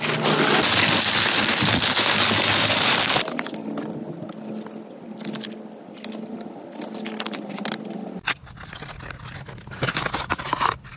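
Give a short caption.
Hands unpacking a cardboard box: scattered taps and rustles of card and cardboard.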